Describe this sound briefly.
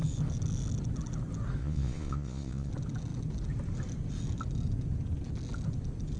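Steady wind rumble on the microphone aboard a fishing kayak.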